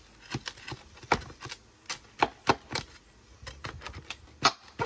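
Flat pry bar working under asphalt shingles to lift them and free the roofing nails: an irregular string of sharp clicks and knocks of metal on shingle and nail.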